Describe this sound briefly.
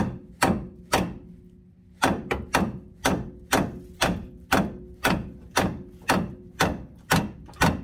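Steady hammer blows on a 2006 Chevrolet Trailblazer's front steering knuckle, knocking the original, age-stuck upper ball joint free of its pinch-bolt clamp.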